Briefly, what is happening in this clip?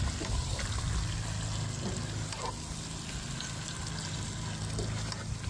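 Raw chicken pieces sizzling and frying in hot oil and masala in a pot while being stirred with a spoon.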